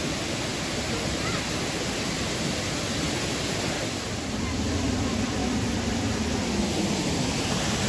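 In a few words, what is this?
waterfall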